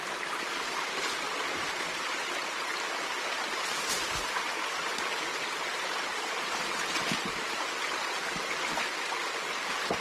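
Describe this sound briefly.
Creek water running steadily past the drained beaver dam, with a few scattered light clicks and knocks.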